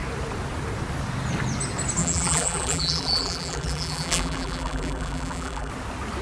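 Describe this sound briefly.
Small songbirds singing several short, high, twittering phrases over a steady low background noise.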